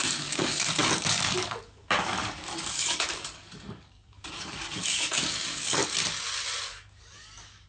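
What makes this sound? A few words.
toy car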